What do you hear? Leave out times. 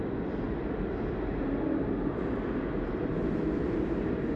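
Subway train running on a far track through an underground station. A steady, loud rumble of wheels and motors echoes off the station walls.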